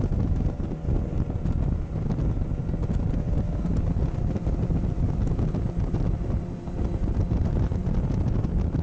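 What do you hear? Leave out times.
Snowmobile engine running under way, with wind buffeting the microphone; its pitch shifts with speed.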